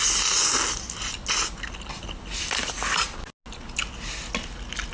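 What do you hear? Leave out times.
A person eating fried instant noodles with chopsticks: chewing and slurping.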